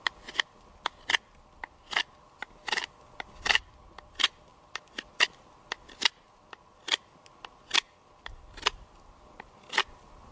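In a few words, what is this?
wood carving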